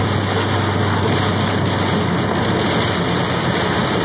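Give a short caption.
Torrential rain and road spray on a moving car, heard from inside the cabin as a steady hiss over the low, even hum of the engine.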